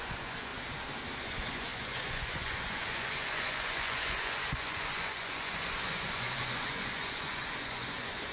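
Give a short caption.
Lionel Polar Express O-gauge model train running around a loop of track.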